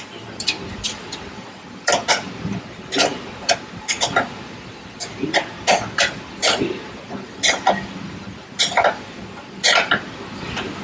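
Irregular sharp clicks and taps, singly and in quick pairs or triples, from hand tools and cable fittings being handled while battery cables are fastened in an engine bay.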